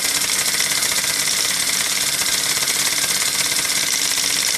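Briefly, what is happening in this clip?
Halo Liney five-cylinder radial live steam model engine running at a steady speed, driving its spinning propeller: an even, unbroken mechanical running sound with no change in pace.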